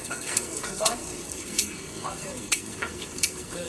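Chicken, egg and onion sizzling on a flat griddle while being stirred and chopped with two metal spatulas, with sharp clinks of the spatulas striking the griddle about once a second.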